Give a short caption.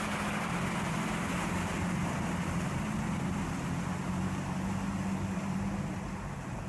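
Land Rover Series 4x4 wading through a flooded trail: water splashing and surging around the wheels over the steady run of its engine.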